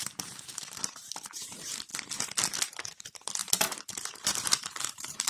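Plastic mailing bag crinkling and rustling in a dense run of crackles as it is cut open with scissors and handled.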